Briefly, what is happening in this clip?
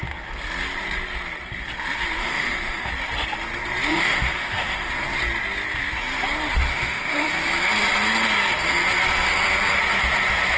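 Quad bike engine revving up and down over and over as the throttle is worked on a rough dirt track, over a steady rush of wind and rattle.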